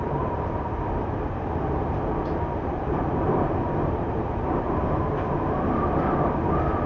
Midnight windstorm in Longyearbyen, Svalbard - Longyearbyen, Svalbard
Windstorm over Longyearbyen, Svalbard